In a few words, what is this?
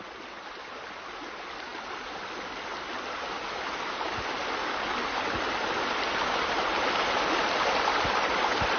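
running water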